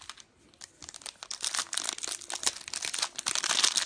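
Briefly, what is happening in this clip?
Foil wrapper of a football trading-card pack being torn open and crumpled by hand.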